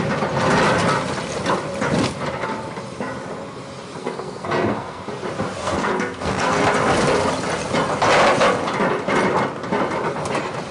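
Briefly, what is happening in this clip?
Cat 329E excavator at work in demolition rubble: its bucket scrapes and knocks through broken concrete with irregular loud crashes and grinding, over the steady running of the machine. The crashes come mostly in the first two thirds.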